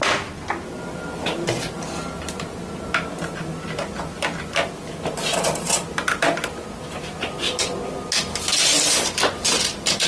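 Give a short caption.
Scattered light clicks and taps of small hardware being handled and set down on a cardboard-covered table.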